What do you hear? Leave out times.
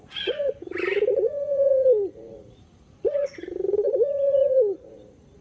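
A three-month-old puter pelung, a young domestic collared (Barbary) dove, cooing over and over.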